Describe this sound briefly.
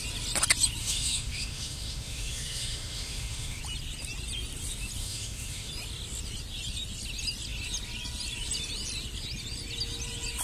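Outdoor ambience over shallow water: a steady low rumble under a high hiss of faint bird chirps, broken by a few sharp clicks.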